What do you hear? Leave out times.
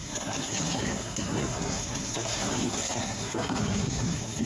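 Sea water lapping and sloshing against the hull of a small fishing boat, with wind rumbling on the microphone and a few faint knocks.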